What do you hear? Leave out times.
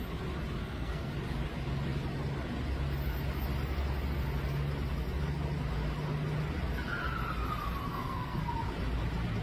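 Road traffic at close range: car and light-truck engines idling and creeping, a steady low rumble with a haze of traffic noise.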